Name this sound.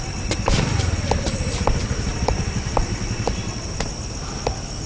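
footsteps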